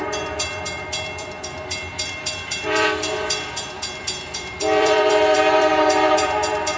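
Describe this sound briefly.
A CSX diesel locomotive's multi-chime air horn sounds the grade-crossing signal (long, long, short, long) as the train approaches, over a steadily ringing bell and the low rumble of the diesel engine.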